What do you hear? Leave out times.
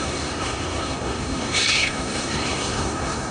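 Feet crunching and rustling in dry fallen leaves.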